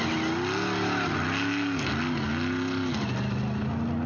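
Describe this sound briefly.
Mega truck engine revving hard on a dirt track, its pitch rising and falling again and again as the throttle is worked.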